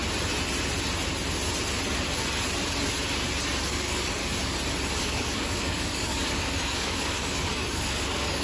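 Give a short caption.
500 kg/h waste circuit board recycling machine running: a steady, even rush of noise with a low hum underneath.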